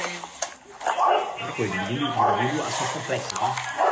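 Police officers' voices on body-camera audio, with a call of "watch out" among them.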